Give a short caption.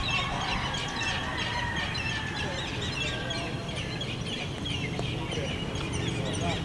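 Many small birds chirping at once in a dense, faint chorus of short rapid calls, over a low steady background hum.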